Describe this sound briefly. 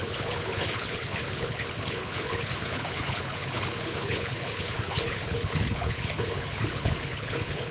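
Water flowing steadily in a stream.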